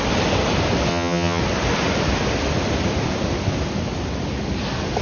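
Sea surf: small waves breaking and washing in, a steady rush of noise that fades in at the start.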